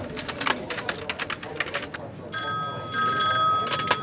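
Keys clacking on a computer keyboard in quick, irregular strokes. About two and a half seconds in, a desk telephone starts ringing with a steady ring.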